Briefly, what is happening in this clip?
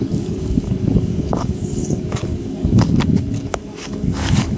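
Hands sifting and crumbling moist leaf bedding in a plastic tray, giving soft, scattered rustles and crunches as handfuls are lifted and dropped. A faint steady low hum runs underneath.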